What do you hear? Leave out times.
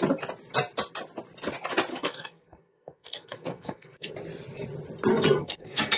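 Irregular clicking and clattering of hands and tools on plastic and metal parts in an engine bay, as a wiring connector is unclipped and a bracket is worked loose.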